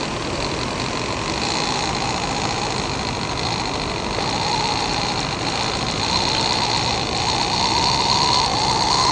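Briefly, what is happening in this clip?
Small electric motor and gearbox of a radio-controlled micro crawler whining as it drives through snow.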